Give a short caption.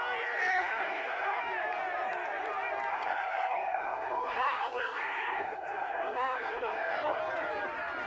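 A crowd of men shouting all at once around a truck, many loud voices overlapping without a break.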